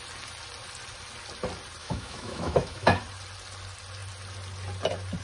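Thin steaks sizzling in a pan of caramelized-sugar sauce just uncovered, a steady frying hiss. A few short sharp knocks of utensils or cookware cut in, the loudest about two and a half seconds in.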